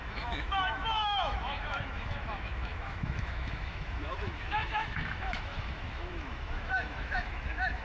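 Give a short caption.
Distant shouts of footballers calling during play, over a steady low rumble.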